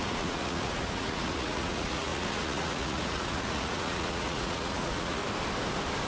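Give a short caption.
A waterfall's falling water, rushing steadily and evenly without a break.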